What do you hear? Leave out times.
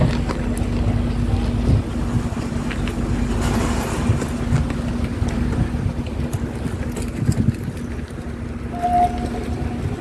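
A steady engine hum over a low rumble, with wind on the microphone and a few small clicks.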